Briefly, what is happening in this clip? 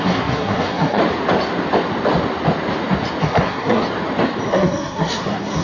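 Electric multiple-unit suburban local train running in past the platform, its wheels clattering in a steady clickety-clack over the rail joints. The sound fades gradually as the train slows on arrival.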